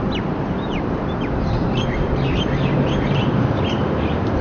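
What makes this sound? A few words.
birds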